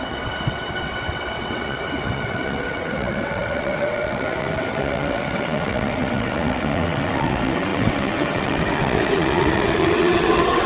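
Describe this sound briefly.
Electric commuter train, a Y500-series EMU, pulling away from a station platform.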